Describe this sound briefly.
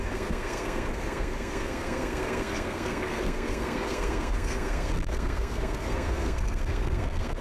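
Kulana tandem bicycle rolling along asphalt: a steady rumble of tyres on the road with light rattling from the bike, and wind buffeting the microphone.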